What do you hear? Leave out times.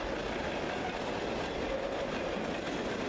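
A freight train of tank cars rolling past close by, a steady rumble of wheels on rail.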